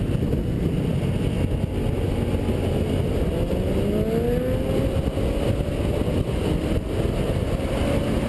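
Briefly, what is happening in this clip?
Sport bike engine accelerating.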